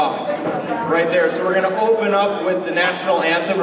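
A man speaking, making announcements to an audience.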